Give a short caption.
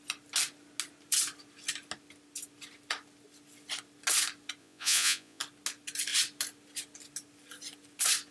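A deck of oracle cards being shuffled by hand.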